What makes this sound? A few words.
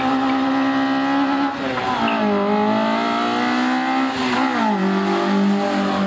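car engine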